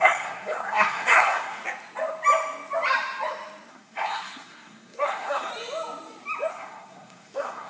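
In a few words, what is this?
dog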